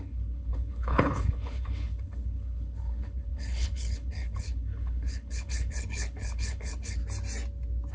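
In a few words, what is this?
cotton swab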